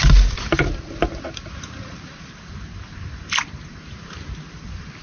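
Close handling noise: a loud thump and rustle just after the start, a few sharp clicks within the first second and a half, and one short sharp knock about three and a half seconds in. After that there is only a faint steady hiss with a thin, high, steady whine.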